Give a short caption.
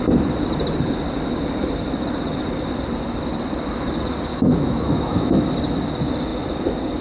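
Distant aerial fireworks shells bursting about 3 km away: about a dozen booms at irregular intervals.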